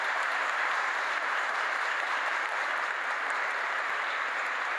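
A church congregation applauding: dense, steady clapping from many hands.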